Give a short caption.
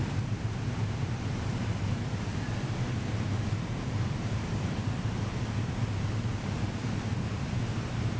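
Steady low rumbling background noise of an underground train station, with no train passing.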